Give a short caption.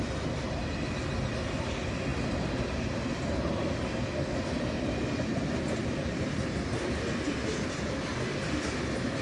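Freight train of tank cars and covered hopper cars rolling past at steady speed: a continuous rumble of steel wheels on rail with occasional clicks.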